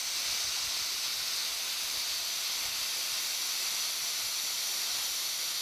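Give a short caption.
PrimeWeld CUT60 plasma cutter's torch cutting through a 1-inch stack of four quarter-inch steel flat bars at its full 60 amps: a loud, steady hiss of the plasma arc and air jet.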